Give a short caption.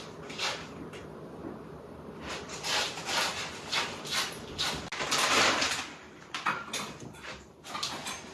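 Pet leashes and harnesses clinking and rustling as a cat paws and chews at them: the metal snap clips and buckles rattle in irregular clatters.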